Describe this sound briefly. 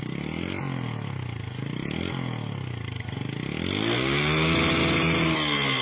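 Bajaj Discover 135's 134 cc single-cylinder, air-cooled four-stroke engine heard at the exhaust, idling and revved over and over.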